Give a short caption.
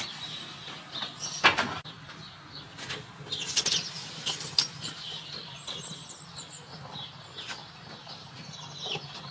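Scattered knocks and scrapes of plastic plant pots being moved about on a balcony floor.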